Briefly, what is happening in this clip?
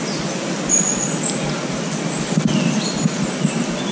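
Small birds chirping and singing in the background, with a scattering of short, sharp low taps or knocks.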